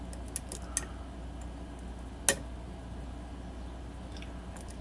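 Light, scattered metallic clicks of a hook pick working the pins inside a challenge lock's cylinder under tension, with one sharper click about two and a half seconds in.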